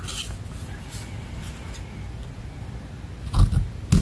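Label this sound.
scissors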